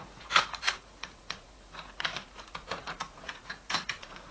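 Irregular small clicks and taps, several a second, of plastic OO gauge model railway coaches being handled and set onto the track.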